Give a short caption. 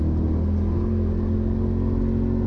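Polaris RZR Turbo side-by-side's engine running at a steady, loud cruise from inside the open cab.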